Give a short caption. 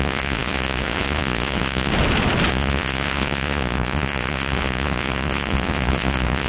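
Wind buffeting the microphone of a camera on a moving mountain bike, over the steady rolling noise of knobby tyres on a gravel track, with many small ticks and rattles from loose stones and the bike.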